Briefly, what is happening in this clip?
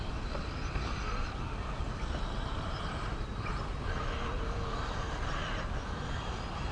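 1/8-scale electric RC truggies running on a dirt track some way off. Faint electric motor whine and tyre noise swell and fade several times as they pass, over a steady low rumble.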